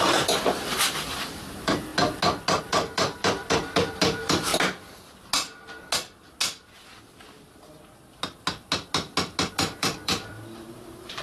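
Hand hammer striking a metal strip clamped in a bench vice, folding it over into angle. The blows come in quick runs of about four to five a second, each with a short metallic ring. A few single blows fall in the middle, then a second run.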